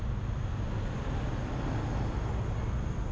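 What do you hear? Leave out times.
Riding a motorbike in traffic: a steady low rumble of engine, road and wind noise, with other vehicles swelling past a few times.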